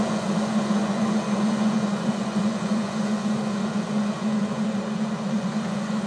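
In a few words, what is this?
tractor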